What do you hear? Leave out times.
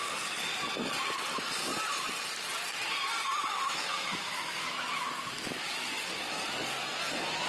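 Mini competition car driven hard through a cone slalom.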